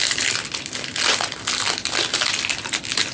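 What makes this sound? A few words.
card pack wrapper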